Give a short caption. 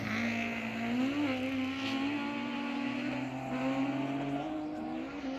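Rallycross cars, a Citroën Saxo among them, running hard through a corner, with their engine notes rising and falling through the gears.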